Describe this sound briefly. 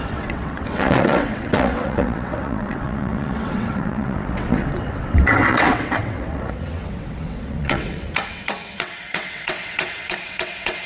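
Hammer knocking on metal parts of a rice transplanter's planting arm: scattered single knocks and short clusters.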